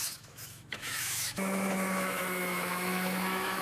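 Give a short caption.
Sandpaper, 120 grit, rubbed by hand in quick strokes along the edge of a cherry bow rocker to ease the edge over.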